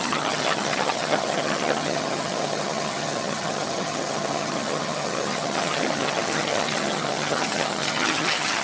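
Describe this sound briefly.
Steady rush of a rocky stream and small waterfall.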